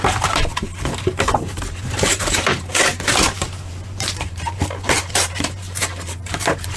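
Computer keyboard keys clicking in irregular runs of typing, over a steady low hum.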